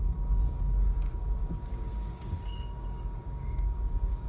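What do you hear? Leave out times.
Car cabin sound as the car rolls slowly.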